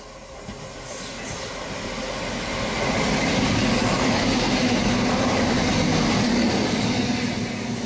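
Electric multiple-unit passenger train running through the station without stopping. A rush of wheels on rail and air swells as it nears, is loudest with a steady low hum as the carriages pass, then begins to fade as it goes away.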